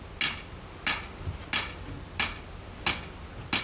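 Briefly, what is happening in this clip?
Rabbits chewing fresh greens close to the microphone.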